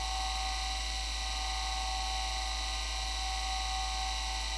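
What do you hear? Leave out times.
Toshiba MK2024FC 2.5-inch glass-platter hard drive spinning at about 3,200 rpm and reading track after track in a linear read benchmark, giving a steady high whine over a low hum. The uploader says its spindle bearings are not the best.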